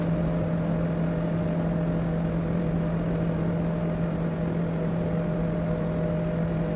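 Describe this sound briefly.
Large mobile crane's diesel engine running steadily with a constant low hum while the crane raises its luffing jib.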